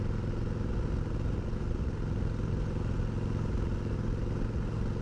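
1988 Harley-Davidson Heritage Softail's 1340 cc Evolution V-twin running steadily at an even pitch, with a steady rushing noise over it.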